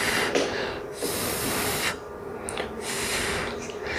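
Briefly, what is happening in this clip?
A man breathing: about five soft puffs of air.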